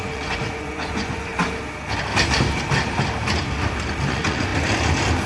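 Peterbilt 520 garbage truck's McNeilus ZR automated arm dumping a cart into the hopper: a steady whine at first, then the truck's heavier low rumble with repeated clanks and rattles as the cart is emptied and lowered, the loudest bangs near the end.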